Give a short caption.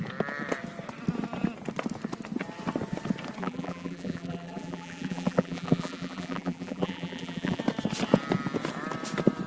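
A herd of ewes and lambs bleating, many calls overlapping at different pitches, with hooves clattering as the sheep crowd through a wooden chute.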